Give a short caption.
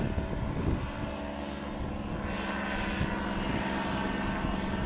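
Quicksilver MX ultralight's engine and propeller droning in flight overhead, the pitch sliding up and down as it manoeuvres and passes. Several brief low thumps break in.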